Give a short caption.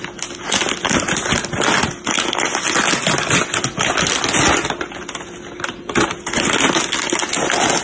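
Gloved hands crinkling and rustling a foil stand-up pouch and the clear plastic bag of crumbly baked cornstarch chunks inside it, in bursts with short pauses.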